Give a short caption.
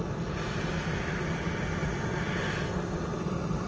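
Handheld gas blow torch burning with a steady hiss of its jet flame, aimed at a charred pomegranate.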